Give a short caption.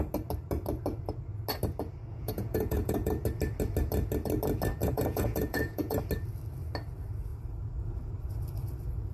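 A metal fork whisking melted butter in a small glass bowl.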